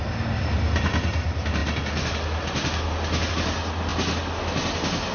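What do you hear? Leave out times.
Class 333 diesel-electric locomotive passing close.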